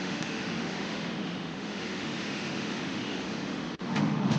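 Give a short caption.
Outdoor ambience of a football training ground: a steady noise haze.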